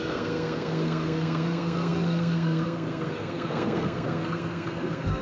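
Caterpillar 374D hydraulic excavator's diesel engine running steadily under load while it digs and loads rock. A brief clatter comes about three and a half seconds in as the bucket dumps rock into a dump truck.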